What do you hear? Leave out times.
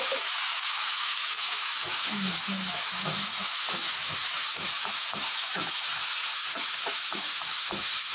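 Diced carrots, peas and corn hitting a hot oiled pan, setting off a steady loud sizzle that starts suddenly. A wooden spatula stirs them through the frying, with many small knocks and scrapes against the pan.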